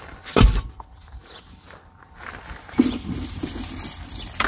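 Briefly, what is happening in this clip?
Footsteps on garden soil and the handling of concrete cinder blocks.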